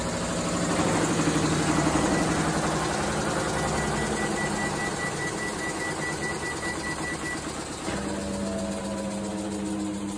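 Hitachi 7 kg top-loading washing machine running loudly, rattling and vibrating hard: one of the occasional bouts in which it suddenly 'goes wild'. A rapid high pulsing tone runs through the middle. About eight seconds in, the clatter settles to a steadier motor hum with a slowly falling whine.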